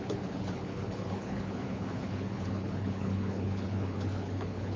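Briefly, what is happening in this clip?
Onions scraped off a stone chopping board into a pressure cooker of mutton.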